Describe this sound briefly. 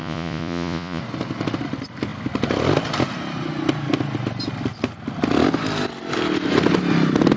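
Trials motorcycle engine revving up and down in short bursts as the bike is ridden up a rock section, with repeated knocks and clatter.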